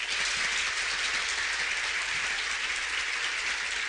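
Audience applauding, breaking out all at once and holding steady.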